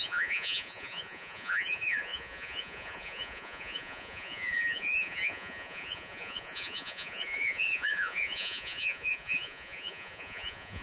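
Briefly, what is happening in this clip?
Birds chirping and calling busily in short quick notes.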